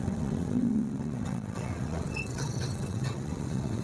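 Steady low rumble of slow, congested street traffic: car and motorcycle engines running close by.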